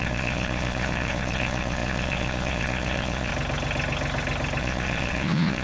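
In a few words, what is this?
tractor engine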